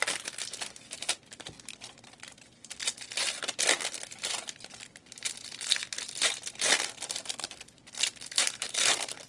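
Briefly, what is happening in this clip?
Foil trading-card pack wrappers being torn open and crinkled by hand, with the cards inside being handled, in irregular rustling bursts.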